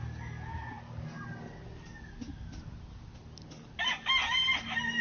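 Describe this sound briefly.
Gamecocks crowing.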